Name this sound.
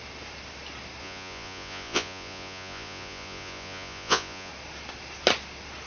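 plastic wrap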